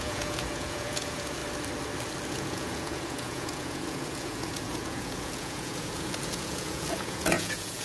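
Spiced scrambled egg sizzling steadily in oil in a metal kadai, with a few sharp knocks of a metal spatula against the pan near the end as it is stirred.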